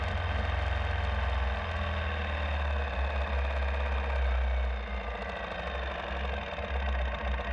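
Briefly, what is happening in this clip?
Ural Classic sidecar motorcycle's air-cooled flat-twin engine running under way. Its note climbs slowly.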